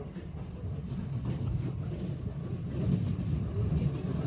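Running noise heard from inside a Southeastern Class 465 Networker electric train in motion: a steady low rumble of wheels on rail with faint scattered ticks, growing a little louder.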